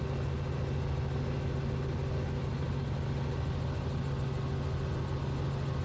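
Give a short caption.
Robinson R44 helicopter in cruise flight, heard from on board: a steady drone of its six-cylinder piston engine and rotors holding one pitch.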